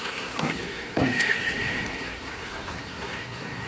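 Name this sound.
traffic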